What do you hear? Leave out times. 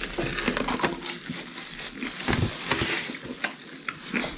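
Plastic gloves crinkling and a pickle being squeezed and pressed onto a paper plate: a steady crackling rustle full of small clicks.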